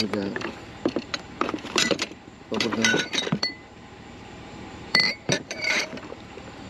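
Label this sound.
glasses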